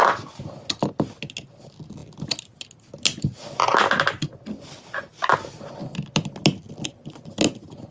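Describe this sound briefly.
Small clicks, scrapes and rustles of hand tools working a wall outlet's brass terminal screw: a wire stripper shaping the black wire.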